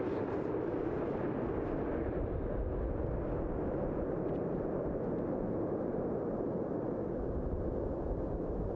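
Twin-engine widebody jetliner's engines rumbling steadily as it touches down and rolls out, mixed with gusty wind buffeting the microphone.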